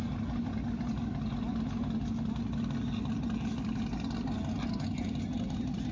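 Lifted pickup truck's engine running with a steady deep exhaust drone as the truck rolls slowly past.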